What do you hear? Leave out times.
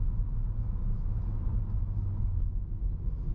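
Mercedes-Benz C63 AMG (W204) 6.2-litre V8 heard from inside the cabin while driving, a steady low rumble.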